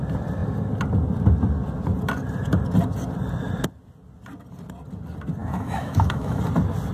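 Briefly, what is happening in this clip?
Hands working a plastic fuel pump module down into a fuel tank through a floor access hole: irregular scrapes, clicks and knocks of plastic against metal, with two brief lulls.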